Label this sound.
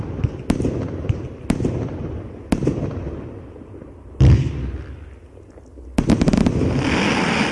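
firework cake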